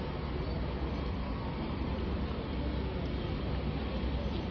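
Steady low rumble and hiss of outdoor background noise, with faint voices in the distance.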